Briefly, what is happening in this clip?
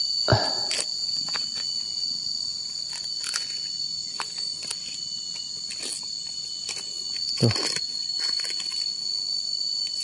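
Steady high-pitched drone of forest insects, with scattered crackles of dry leaf litter underfoot.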